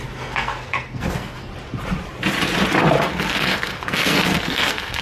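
Clear plastic bag crinkling and rustling as a packaged item is lifted out of a cardboard box and handled. There are a couple of light knocks in the first second, and the crinkling is loudest from about halfway through.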